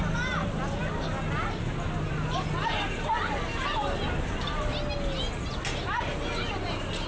Legoland, Denmark, people
Binaural listening with Sennheiser Ambeo smart headset